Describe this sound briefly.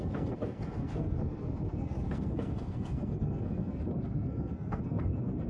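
Steam-hauled passenger train heard from aboard a coach: a steady rumble of wheels on the track, with scattered sharp clicks as the wheels pass over rail joints.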